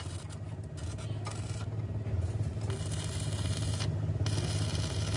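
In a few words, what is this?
arc welding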